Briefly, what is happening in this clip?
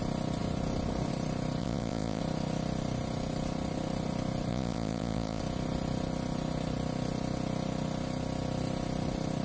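Outrigger fishing boat's gasoline engine running steadily at an even speed.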